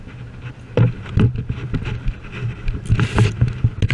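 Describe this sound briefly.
Handling noise from a chest-mounted action camera: rubbing and scraping against the wearer's shirt, with irregular sharp knocks as he moves and handles a fishing rod, over a low steady hum.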